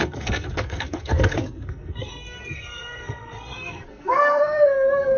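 A bunch of keys jangling and clicking in a door lock for about two seconds. Then a cat meows: first a thin, steady call, then a loud, long meow that sinks slightly at the end.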